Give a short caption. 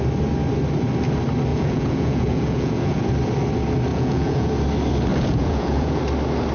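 Turboprop airliner's engines and propellers running during the landing roll, heard from inside the cabin.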